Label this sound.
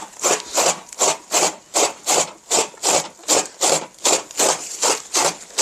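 fodder chopper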